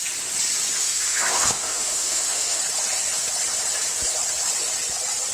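CNC plasma cutter torch hissing steadily as it cuts 10-gauge mild steel over a water table. About one and a half seconds in there is a knock and the arc stops, but air keeps hissing from the torch and bubbling the water under the plate.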